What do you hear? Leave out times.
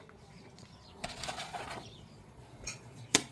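A string of irregular sharp knocks, about eight.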